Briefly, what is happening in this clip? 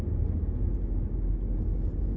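Road noise inside a moving car's cabin: a steady low rumble of tyres and engine.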